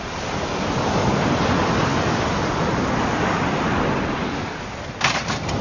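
Outdoor rushing noise of wind and distant surf that swells for a few seconds and then eases, with a quick cluster of sharp clicks near the end.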